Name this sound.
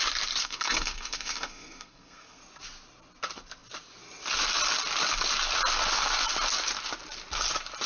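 card pack wrapper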